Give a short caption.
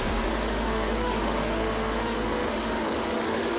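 Airboat engine and propeller running hard.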